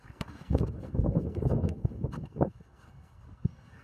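Muffled rumble of handling and wind on a phone microphone, loudest in the first half, with a few sharp knocks of a football being kicked and bounced.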